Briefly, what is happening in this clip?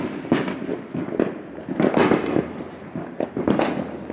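Fireworks going off: loud, sharp bangs one after another at an irregular pace, sometimes several in quick succession.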